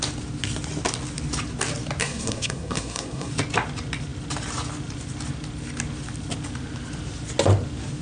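A deck of oracle cards handled and shuffled by hand: soft, irregular clicks and light taps of cards against each other, with one louder knock near the end.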